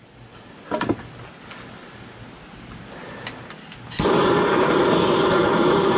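Hose-fed propane torch lit with a sharp click about four seconds in, its flame burning with a loud, steady rushing hiss against the wood carving for about two seconds before cutting off. A few faint knocks about a second in.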